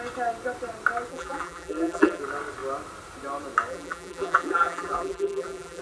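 Indistinct talking played back through a television's speaker and picked up in the room, with one sharp click about two seconds in.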